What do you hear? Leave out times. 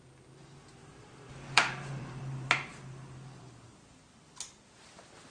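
Sharp metallic clicks and snaps of a cable cutter and hand tools working bicycle V-brake cables.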